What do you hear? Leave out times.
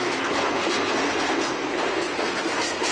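A freight train of Chichibu Railway Woki 100 hopper wagons loaded with ore, hauled by a Deki electric locomotive, rolling past with a rapid, steady clickety-clack of wheels over rail joints.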